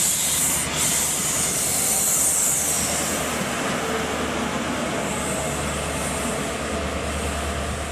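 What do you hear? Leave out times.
Class 43 HST diesel trains.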